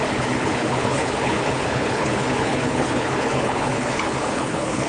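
Chopped garlic sizzling in hot oil in a frying pan, with a steady low hum underneath.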